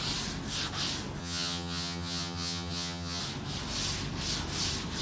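A duster wiped briskly back and forth across a chalkboard, erasing chalk writing: an even run of rubbing swishes, about two to three strokes a second.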